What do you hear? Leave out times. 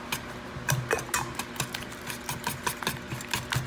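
Wire balloon whisk beating eggs and cinnamon in a stainless steel bowl.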